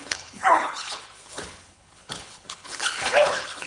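Two short, loud vocal cries from a grappler straining, one about half a second in and another about three seconds in, with a few sharp slaps and knocks of bodies on the foam mat in between.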